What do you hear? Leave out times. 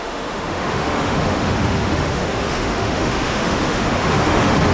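River rapids, whitewater rushing and churning around the rafts in a steady noise.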